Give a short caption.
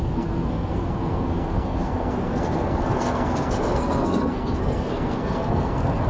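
City street traffic heard from a moving bicycle.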